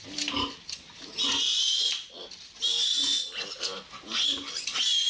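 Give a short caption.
A piglet squealing in distress while held upside down by its hind legs for castration.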